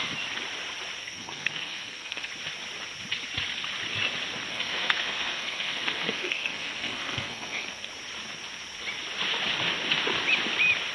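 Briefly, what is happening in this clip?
Outdoor ambience.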